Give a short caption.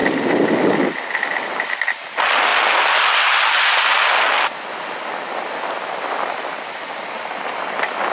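An electric skateboard riding along asphalt: wheels rolling, with wind on the microphone.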